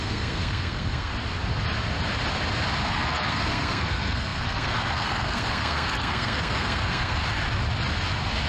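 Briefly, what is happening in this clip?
RS-25 liquid-hydrogen/liquid-oxygen rocket engine firing on a test stand during a full-duration hot-fire: a steady rushing noise over a deep rumble. The rush swells and eases several times.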